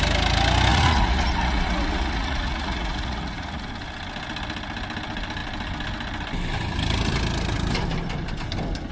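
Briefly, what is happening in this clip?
Farm tractor's diesel engine running under load while pulling a loaded tipping trolley.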